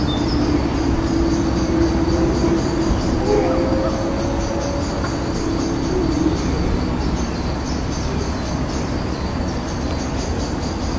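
Crickets chirping steadily outdoors: a continuous high-pitched, rapidly pulsing chirr. Faint drawn-out low tones sound underneath in the first half.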